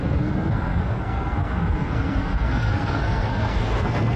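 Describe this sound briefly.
Jet engines of an Austrian Airlines Airbus A320neo-family airliner on final approach with its landing gear down.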